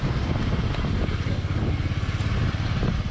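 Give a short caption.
Motorcycle engine running steadily as the bike rides along, a low pulsing rumble under a steady rush of road and air noise.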